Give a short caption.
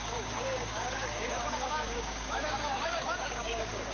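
Heavy Ashok Leyland truck's diesel engine running steadily under load as the truck is driven through deep mud.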